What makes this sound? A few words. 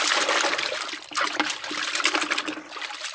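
water splashing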